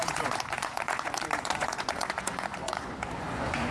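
Applause from a small audience, many separate hand claps in an irregular patter, dying away about three seconds in.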